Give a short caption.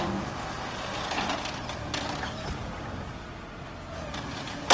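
Automated side-loader garbage truck at work: its engine running and rising and falling in pitch, with hissing air brakes and repeated knocks and clatter as its arm picks up and tips curbside carts.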